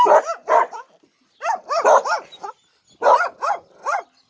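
A dog barking repeatedly: about eight short, sharp barks in quick runs of two or three.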